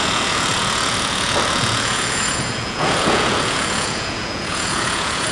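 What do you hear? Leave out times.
Construction site ambience: a steady mechanical rumble of machinery and traffic, with a few short knocks.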